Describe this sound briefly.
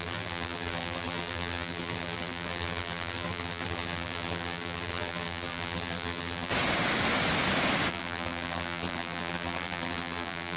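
Steady rush of running water, as from a creek or waterfall, with no distinct splashes; its level and tone shift abruptly several times.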